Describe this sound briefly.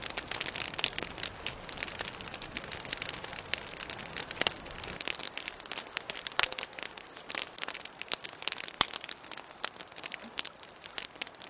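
Campfire of rain-wet wood crackling and popping.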